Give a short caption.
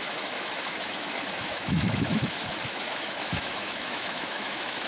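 Small rocky mountain stream running over stones in rapids, a steady rushing of water.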